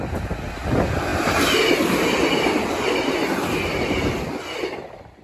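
Northern Class 150 diesel multiple unit passing over a level crossing: a loud rush of wheels on rail with a high wavering tone running through it. The sound falls away sharply about five seconds in as the train clears.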